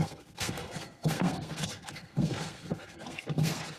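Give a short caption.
Panettone dough being kneaded by hand in a glass bowl: irregular soft thuds as the sticky egg-rich dough is pressed and slapped down against the bowl.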